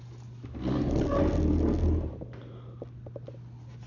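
Muffled rustling and rumbling for about a second, then several light clicks, over a steady low hum.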